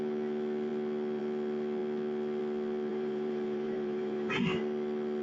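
Steady low electrical hum on the recording line, with one short faint sound about four seconds in.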